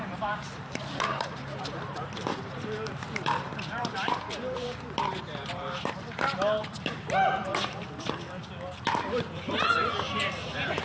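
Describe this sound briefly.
Pickleball paddles striking plastic balls: many sharp, short pops at irregular intervals from rallies on the courts.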